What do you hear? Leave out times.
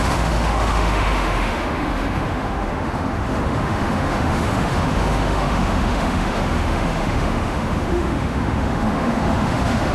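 Steady road traffic noise from the street below, cars passing in a continuous rush.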